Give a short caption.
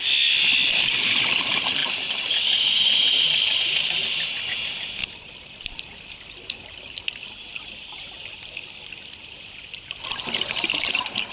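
Underwater bubbling and hiss of a scuba diver's exhaled air rising past the camera, in bursts with quieter gaps.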